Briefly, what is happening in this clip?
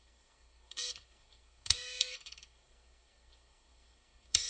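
Shimano XT Di2 FD-M8070 front derailleur motor shifting on the bench.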